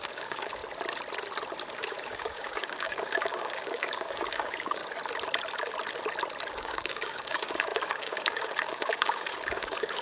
Lacs de Vens, France - Following stream downhill (WLD 2014)
Hi-pass filter used in Audacity to reduce wind noise. Recorded with zoom h1 on World Listening Day 2014)
Unnamed Road, Saint-Étienne-de-Tinée, France, 18 July 2014, ~17:00